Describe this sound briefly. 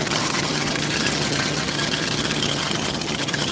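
Vintage open-cockpit biplane's engine droning steadily in flight, under heavy wind rushing over the microphone in the open cockpit.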